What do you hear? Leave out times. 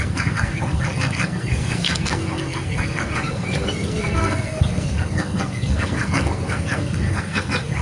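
Outdoor background of birds calling, many short repeated chirps.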